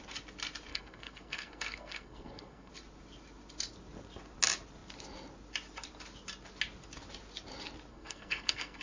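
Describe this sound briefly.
Small screwdriver unscrewing tiny screws from a graphics card's fan shroud: faint, scattered clicks and light scrapes of the bit in the screw heads.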